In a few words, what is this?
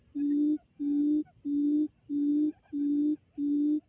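quail call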